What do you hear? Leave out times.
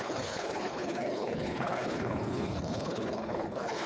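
Large rescue helicopter flying low overhead: a loud, continuous engine and rotor noise with a rapid pulsing beat from the rotor blades.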